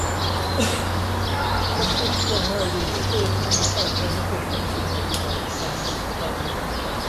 вулиця Трудова, Костянтинівка, Донецька область, Украина - Константиновка просыпается
Звуки птиц, прохожие и звуки машин
Kostiantynivka, Donetska oblast, Ukraine, 11 October 2018, 08:08